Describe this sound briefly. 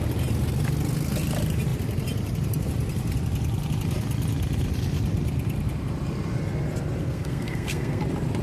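Steady low rumble of passing road traffic.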